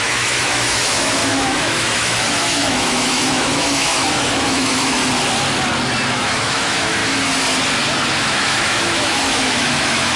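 A pack of hobby stock race cars running together on a dirt oval, a loud steady engine drone whose pitch wavers as the cars lift and accelerate through the turns.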